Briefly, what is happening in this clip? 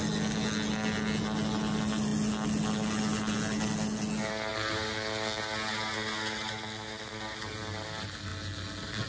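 Handheld laser welding, cleaning and cutting machine running while its laser head works on steel.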